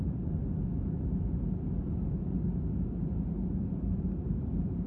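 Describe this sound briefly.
Cabin noise inside an Airbus A320 on the ground: the engines running at steady power with a low rumble as the aircraft rolls along before take-off.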